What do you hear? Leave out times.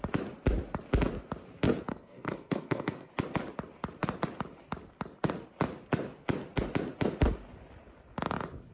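200-shot compound fireworks battery firing.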